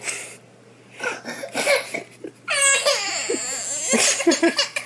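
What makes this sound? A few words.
baby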